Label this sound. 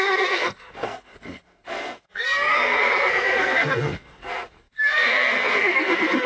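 horse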